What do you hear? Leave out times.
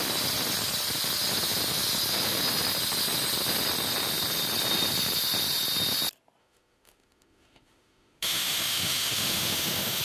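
Angle grinder with a cutting disc cutting into a wooden block, with a high whine, in two runs separated by a short silence. A few sharp knocks follow.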